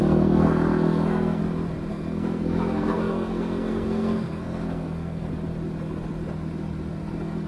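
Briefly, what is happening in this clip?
Yamaha WR250R's 250 cc single-cylinder four-stroke engine revving up and down repeatedly as the motorcycle is ridden.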